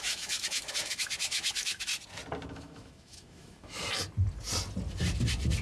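Hands scrubbing hard together at a washbasin under a running tap: a fast rasping rub of about nine strokes a second that stops about two seconds in. Low, irregular thumps follow in the last two seconds and are the loudest part.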